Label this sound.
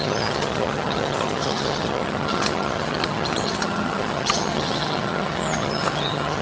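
birds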